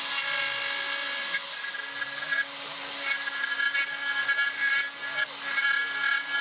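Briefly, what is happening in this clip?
A CNC router's spindle runs while its eighth-inch ball-nose bit carves into pine.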